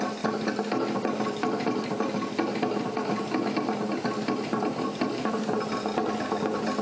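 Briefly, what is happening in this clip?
Steady chatter of a large outdoor crowd of spectators, a dense unbroken murmur of many voices.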